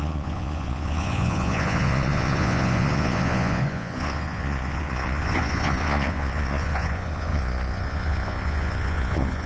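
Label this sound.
backhoe loader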